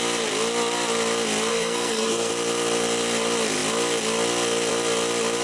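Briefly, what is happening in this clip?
Saito FA-65 four-stroke glow model-aircraft engine running steadily at an idle that stays too high, even with the sub-trim and endpoint adjustments maxed out.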